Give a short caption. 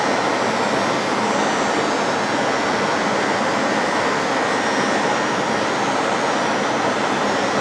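Steady rushing air from a laboratory biosafety cabinet's blower, at an even level, with a faint steady high tone running through it.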